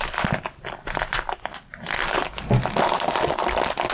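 Thin plastic film around a LEGO instruction booklet crinkling and tearing as fingers pick at it and pull it open, in irregular small crackles.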